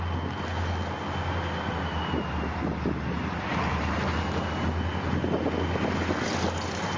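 A pair of EMD SD40-2 diesel-electric locomotives, each with a turbocharged 16-cylinder two-stroke engine, running as they pull a freight train slowly past: a steady low engine rumble with a thin high whine above it.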